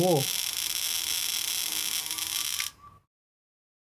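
A man's voice chanting "oh, oh" with a wavering pitch, ending about half a second in. It sits over a loud steady hiss that cuts off suddenly about three seconds in, leaving silence.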